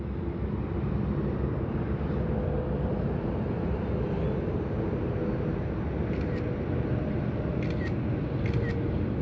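Steady outdoor background rumble with a faint steady hum. In the last few seconds come three short clicks from a phone camera's shutter.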